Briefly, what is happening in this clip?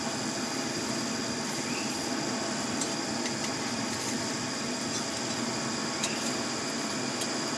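Steady rushing of a blown charcoal forge fire, with a few faint crackles, as a hoe blade is heated to red for hardening in oil.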